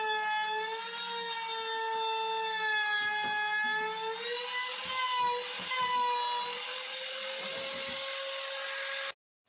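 Handheld electric trim router running at full speed as it cuts into the top edge of a cabinet panel, likely routing the pocket for a hidden drawer lock. A high steady whine whose pitch dips and recovers slightly as the bit bites, with small clicks from the cut. It cuts off suddenly near the end.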